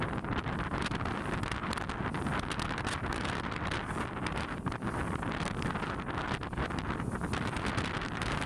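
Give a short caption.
Wind buffeting the microphone over the rush of choppy sea water, heard from a small boat under way.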